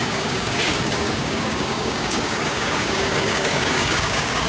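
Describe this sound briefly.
Several motorized Lego trains running on plastic track: a steady whir and rattle of their motors and wheels.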